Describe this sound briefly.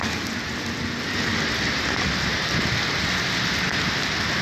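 Hail falling onto a rubber playground surface: a steady patter with occasional sharper clicks of single stones striking close by.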